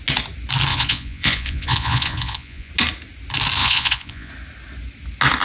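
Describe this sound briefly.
Candy-coated M&M's chocolates clicking and clattering against one another as a hand rummages through them in a bowl and picks pieces out. The clicks come in irregular quick bursts with short pauses between.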